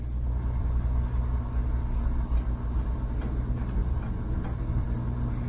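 Gradiente STR 800 stereo receiver's speakers giving a steady low hum with faint static while the tuning dial is turned and no station comes in. Its radio section needs repair.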